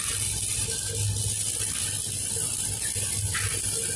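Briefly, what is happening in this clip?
Stick (shielded metal arc) welding on 3-inch schedule 40 steel pipe.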